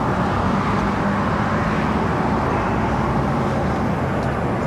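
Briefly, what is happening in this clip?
Mercedes-Benz Actros lorry cruising on the road: a steady engine drone under road and tyre noise, heard from the cab.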